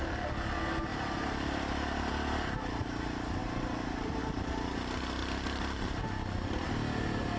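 Honda FMX 650's single-cylinder engine running under way, heard on board with wind noise over the microphone; its note changes about two and a half seconds in.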